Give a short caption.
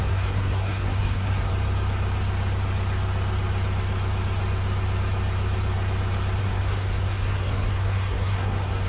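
Boat's inboard engine running steadily under way, a constant low hum heard from inside the wheelhouse.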